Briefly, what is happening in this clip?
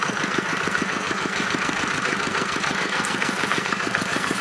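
Small engine driving a pump that draws the water out of the pond, running steadily with a fast, even beat.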